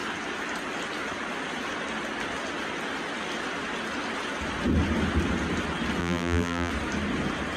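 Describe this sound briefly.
Heavy rain falling steadily, a constant hiss.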